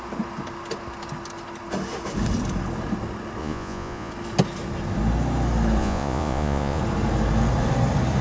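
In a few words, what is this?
car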